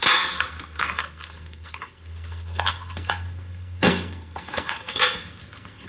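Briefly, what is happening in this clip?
Hand tools working PVC pipe: a utility knife scoring the plastic, with scattered clicks and taps as the pieces are handled.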